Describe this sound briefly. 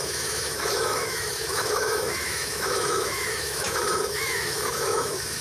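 Hand-milking a water buffalo into a steel bucket.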